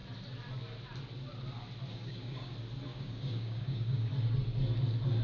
Lugang Mazu Temple, 鹿港鎮 - Walking in the temple
Walking in the temple, Pilgrimage group, firecracker